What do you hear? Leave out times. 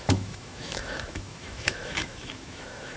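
A 1000-grit whetstone being handled and set down onto its holder on a stone slab.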